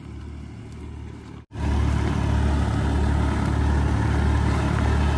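Tractor engine running steadily as it drives a wheat thresher during threshing. It is faint and distant at first, then after a sudden break a little under two seconds in it is loud and close, with a strong low hum.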